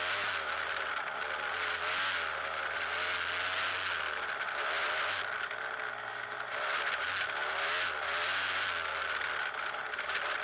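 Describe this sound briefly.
KTM 200 EXC two-stroke single-cylinder enduro motorcycle engine being ridden hard, loud and close to the microphone, its pitch rising and falling over and over as the throttle is worked.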